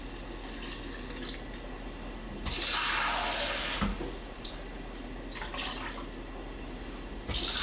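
Kitchen sink tap turned on and running in two rushes of about a second and a half each, a few seconds apart, as water is drawn for the soup pot.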